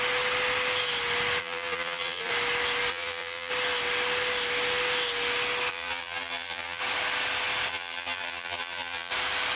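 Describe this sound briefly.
Electric angle grinder running, its abrasive disc grinding and shaping water buffalo horn: a steady motor whine over a rough grinding hiss.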